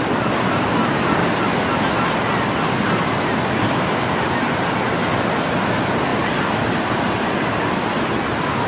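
Ocean surf breaking and washing in, a steady wash of noise with no single crash standing out.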